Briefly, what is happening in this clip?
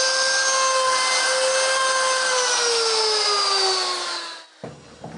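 Hand plunge router running at full speed with a steady high whine while cutting a mortise in a wooden batten, its pitch wavering slightly as the bit bites.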